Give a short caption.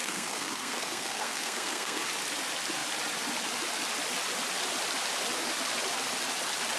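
Water falling in drops and streams from the rims of a tiered, mushroom-shaped fountain's dishes and splashing into its basin.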